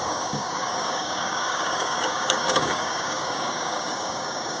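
Soldering torch flame hissing steadily as a brass shower valve is sweat-soldered to copper pipe, with two light ticks about halfway through.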